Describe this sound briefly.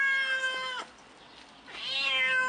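Elderly domestic cat, about 14 years old, meowing loudly and repeatedly.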